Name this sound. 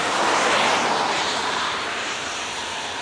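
road traffic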